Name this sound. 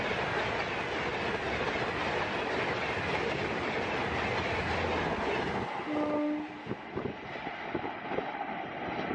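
train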